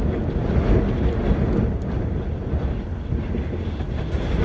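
Strong wind rumbling and buffeting on the microphone over the steady noise of highway traffic.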